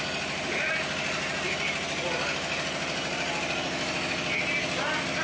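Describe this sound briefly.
A steady, unchanging mechanical hum, engine-like, with scattered distant voices over it.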